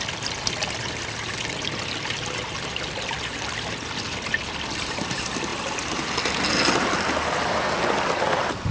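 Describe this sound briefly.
A small 16mm-scale live-steam model locomotive hissing and chuffing as it runs with its carriages.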